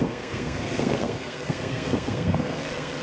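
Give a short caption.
Porter OctaQuadPlane model aircraft flying overhead, its propeller droning steadily with the pitch drifting slightly up and down. Gusts of wind on the microphone come and go over it.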